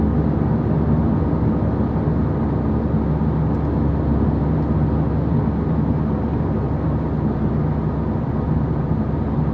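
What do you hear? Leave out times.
Steady cabin drone of a VW Golf 6 GTI Edition 35 cruising at motorway speed: the hum of its 2.0-litre turbocharged four-cylinder engine mixed with tyre and road noise, heard from inside the car and holding an even pitch.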